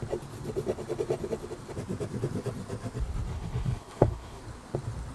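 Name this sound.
oil pastel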